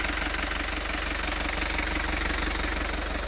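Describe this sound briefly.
Hyundai Mighty II truck's four-cylinder turbo diesel idling with a steady diesel clatter, heard close over the open engine bay.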